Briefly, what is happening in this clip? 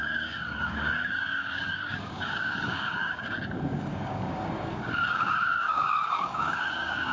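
Classic cars driven hard.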